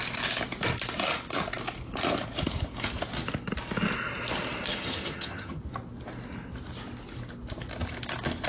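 Trading cards from a Panini Mosaic basketball pack being handled: soft, irregular clicks and taps as cards are flipped through and set down, with light crinkling of the foil pack wrapper. The clicks come thickest in the first half and thin out in the middle.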